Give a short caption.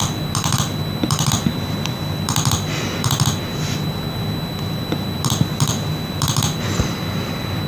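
Fingertips tapping a phone's touchscreen in quick double-taps.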